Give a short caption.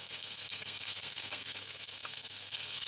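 Fish-paste-stuffed tofu puffs frying in hot oil in a nonstick pan.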